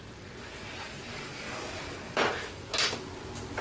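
Hands handling cardstock on a plastic scoring board: a faint rustle, then a sharp knock about two and a half seconds in and a lighter one about half a second later.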